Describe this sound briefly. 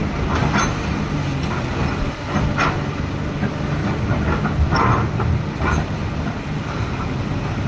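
Tracked excavator's diesel engine running with a steady low hum under load.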